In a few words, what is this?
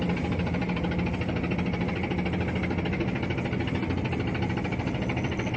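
engine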